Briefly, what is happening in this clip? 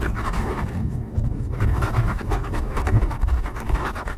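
Car driving along a street, heard from inside the cabin: a steady low engine and road rumble.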